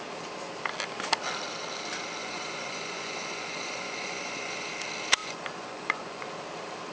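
A camera's zoom motor whining, thin and high and steady, for about four seconds over a constant room hiss. A few small sharp clicks come and go, the loudest shortly before the whine stops.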